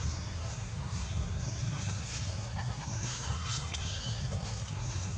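Animal calls: short high chirps repeating about once or twice a second, and one longer steady-pitched call about three seconds in, over a steady low rumble.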